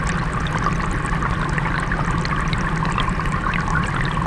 Walking Holme BlckplBridge
Water flowing underneath a footbridge.
Kirklees, UK, 29 May 2011